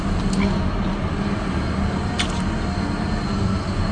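Rain falling outside, a steady low rumbling hiss, with a couple of short sharp clicks about two seconds in and at the end.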